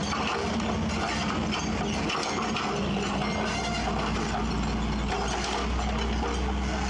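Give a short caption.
Hydraulic breaker on a Hitachi Zaxis 210F excavator hammering concrete in rapid blows, over the excavator's diesel engine running steadily.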